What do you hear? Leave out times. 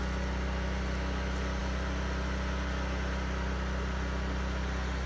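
Steady hum and hiss of an oxalic acid vaporizer rig driven by a generator and air compressor, blowing hot acid vapour into a beehive entrance.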